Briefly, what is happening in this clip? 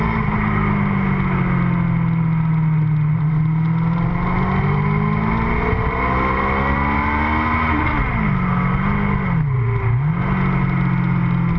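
MV Agusta F4 inline-four engine heard onboard while riding, its revs rising and falling in long slow sweeps through a run of bends.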